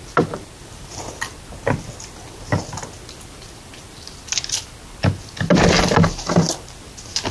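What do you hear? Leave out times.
Steller's jays coming and going at a pile of in-shell peanuts: wing flutters, taps and scratches of feet and bills on the surface, and peanuts knocking together.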